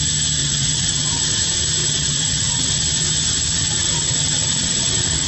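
Steady droning hiss with a low hum beneath it and a few faint short chirps.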